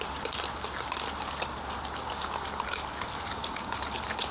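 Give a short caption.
European badgers feeding on the ground, with scattered small crunches and clicks of chewing over the trail camera's steady hiss.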